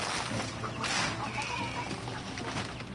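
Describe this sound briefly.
Hen clucking and calling several times in short bursts.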